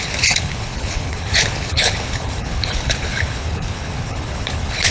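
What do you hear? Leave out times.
Dry leaf litter rustling and crackling in short, irregular bursts, about eight in all.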